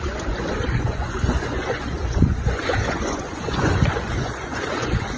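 Wind buffeting the microphone, heard as an uneven low rumble that swells and fades, over small waves lapping at a sandy shore.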